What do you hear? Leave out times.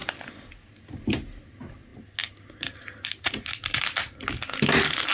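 Clear plastic bag crinkling and crackling as it is handled and opened to free the toy's parts.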